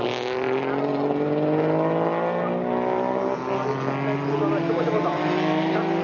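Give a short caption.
Suzuki Cappuccino time-attack car's engine revving hard under acceleration.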